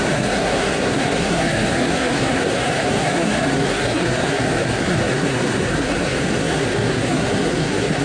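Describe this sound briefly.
TLK passenger train carriage running on the rails, heard from the carriage window: a steady rumble and rush of wheels on track.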